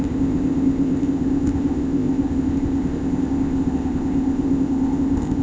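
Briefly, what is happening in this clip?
Train running along the line, heard from the driver's cab.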